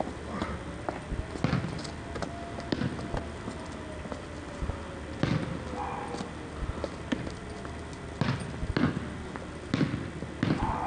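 A basketball bouncing on an asphalt driveway: about eight sharp bounces at an uneven pace, a few seconds apart at first and coming closer together in the second half.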